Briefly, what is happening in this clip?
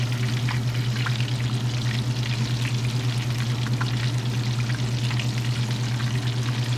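Battered catfish pieces frying in shallow canola oil in a cast-iron skillet: a steady sizzle and crackle of bubbling hot oil as the coating crisps.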